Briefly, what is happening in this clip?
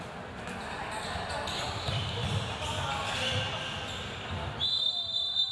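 Referee's pea whistle blowing in an indoor handball hall.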